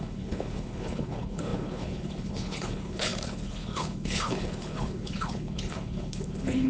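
Close-up eating sounds: fried chicken being pulled apart by hand and chewed, with scattered small crunches and clicks. There is a sharp click at the very start and a brief low hum near the end.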